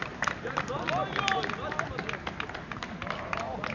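Distant shouting voices of players and spectators across an open football pitch, over a scatter of sharp, irregular claps.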